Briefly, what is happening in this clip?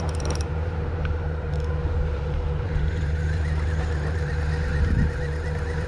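Spinning reel (Penn Spinfisher VI 4500) being cranked to retrieve a spoon lure.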